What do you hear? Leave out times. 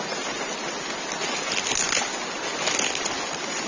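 Footsteps crunching through dry leaf litter on the forest floor.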